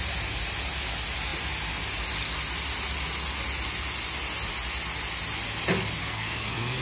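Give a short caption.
Water splashing steadily down an artificial rock waterfall, an even hiss.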